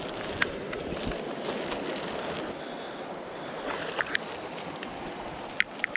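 Creek water running steadily, with a few short clicks scattered through it and three close together near the end.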